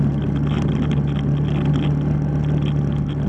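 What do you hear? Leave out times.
Four-wheeler (ATV) engine running under way.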